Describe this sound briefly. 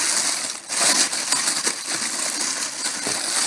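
Thin clear plastic bag crinkling and rustling in irregular bursts as a kitten paws and bites at it, with quieter spells in between.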